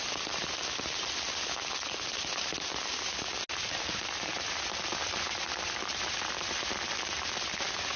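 Steady rain falling on wet leaves and the forest floor, with many single drops landing close by.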